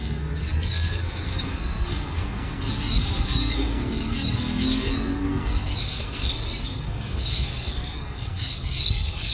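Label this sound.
bird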